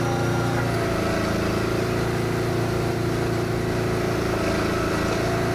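A motor engine running steadily, a low drone with several held tones that shift slightly in pitch about a second in.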